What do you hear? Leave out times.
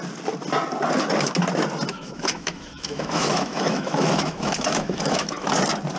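Bagged scrap and plastic items being shoved and crammed into a fully packed van: plastic bags rustling, plastic crackling and crunching, with repeated knocks and bumps.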